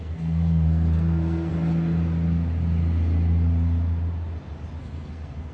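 A motor engine running close by with a low, steady hum, swelling in about half a second in and dropping away after about four and a half seconds.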